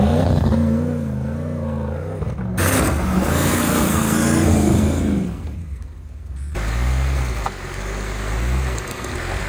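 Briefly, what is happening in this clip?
Off-road Jeep engines running in snow.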